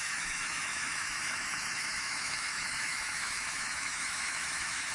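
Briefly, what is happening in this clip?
Plasma cutting torch of a CNC cutting machine cutting through metal plate: a steady, loud hiss of the plasma arc and its gas jet.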